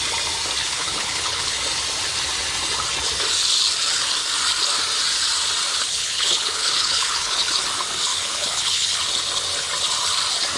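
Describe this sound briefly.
A few sharp taps and cracks of eggshells against a bowl.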